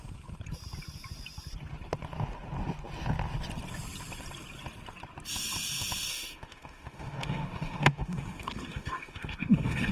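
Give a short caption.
Scuba diver breathing through a regulator underwater.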